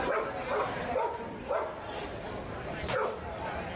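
A small dog yapping, about five short sharp barks in quick succession and one more about three seconds in, over background crowd chatter.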